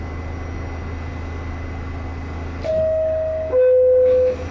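New York City subway car's door-closing chime: two held tones, the second lower and louder, over the steady hum inside the car as the doors close.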